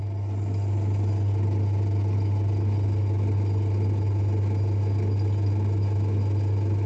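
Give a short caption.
Hercus 9A lathe running steadily with its chuck spinning, a ball-bearing roller pressed against the face of the spinning part to push it true in the chuck.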